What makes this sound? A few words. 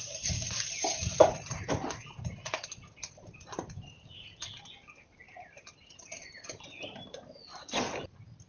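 frying pan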